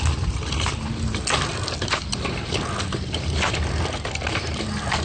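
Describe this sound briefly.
A bicycle rolling along, rattling and clicking irregularly, over a steady low rumble.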